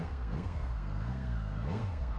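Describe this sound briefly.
Triumph Street Triple RS three-cylinder engine idling.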